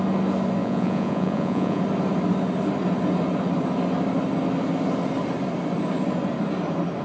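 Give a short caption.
Running noise of an Aizu Railway diesel railcar heard from inside the cabin: a steady low hum over the rumble of wheels on track.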